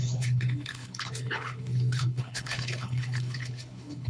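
Crinkling plastic wrapping and small clicks as a plastic Mini Brands capsule ball is peeled open by hand, in irregular little crackles over a low steady hum.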